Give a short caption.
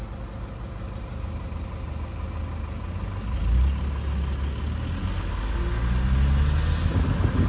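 Car on the road: a steady low engine and road rumble.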